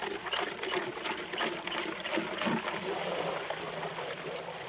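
Water sloshing, splashing and gurgling in a barrel as it is stirred vigorously by hand with a wooden stick: a biodynamic preparation being churned into a vortex.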